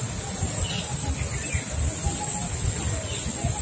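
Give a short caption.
Indian cicada (Huechys incarnata testacea) shrilling: a steady, high-pitched continuous buzz.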